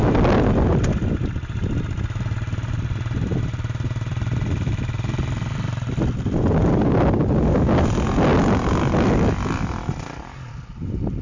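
KTM enduro motorcycle engine revving hard, the throttle opening in surges as the bike climbs a steep grassy slope, loudest about two thirds of the way in, then fading near the end as it gets farther away.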